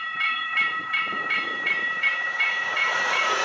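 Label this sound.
level crossing bell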